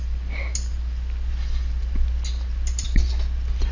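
A few faint, scattered clicks of a computer mouse, one near the start and a small cluster about two and a half to three seconds in, as the Save button in a file dialog is clicked, over a quiet room with a low steady hum.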